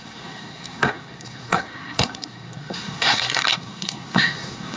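Walnuts being cracked open on a wooden board: three sharp cracks about half a second apart, then a short patch of crunching shell and one more knock.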